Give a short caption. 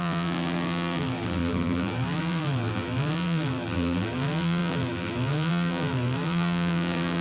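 Gas chainsaw cutting through a pine log, its two-stroke engine pitch swinging up and down over and over as the chain loads in the wood and frees again.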